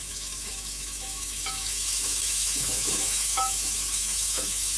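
Sliced onions sizzling as they fry in an aluminium pressure cooker, being fried to a light pink. A wooden spatula stirs them, scraping and knocking against the pot a few times, and the sizzle grows louder about two seconds in.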